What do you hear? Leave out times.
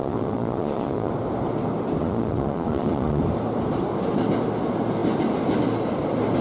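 A 285 series Sunrise Express sleeper train passing at speed.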